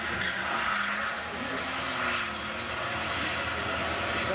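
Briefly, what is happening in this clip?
Nissan Skyline R31 doing a burnout: engine held at high revs with the rear tyres squealing and skidding on the road.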